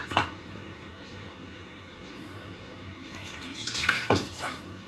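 Orange juice being poured from a bowl into a stainless-steel saucepan: two sharp knocks of the bowl against the pan at the very start, then a short run of splashing and clinks about three to five seconds in as the bowl is tipped and emptied inside the pan.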